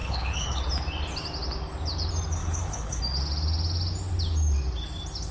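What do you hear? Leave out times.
Woodland songbirds singing and calling, a dense mix of short high chirps and trills from several birds, over a steady low rumble.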